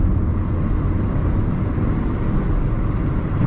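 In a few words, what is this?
car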